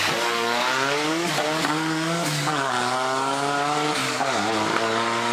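Ford Sierra RS Cosworth rally car's turbocharged four-cylinder engine accelerating hard out of a hairpin. The pitch rises through each gear and drops back at every upshift, about three times.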